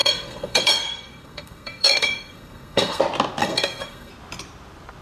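Metal cutlery clinking and scraping against a bowl as butter goes into couscous and is stirred in: a series of short ringing clinks in small clusters, fading out in the last second or so.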